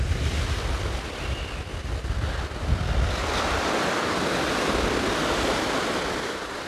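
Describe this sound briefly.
Surf breaking and washing up the beach, with wind buffeting the microphone.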